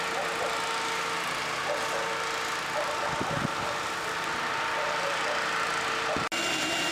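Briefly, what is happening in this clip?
Fire engines running steadily with a constant mechanical hum, with indistinct voices in the background.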